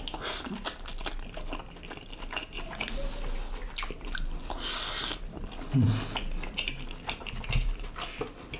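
Close-miked biting and chewing of a soft chicken momo, with many small wet mouth clicks. A short hum of appreciation falls in pitch about five and a half seconds in.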